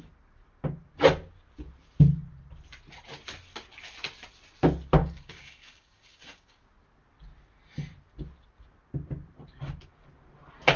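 Gloved hands handling a sealed cardboard trading card box on a table: scattered knocks and taps with a stretch of rustling, then a folding knife opened over the box near the end.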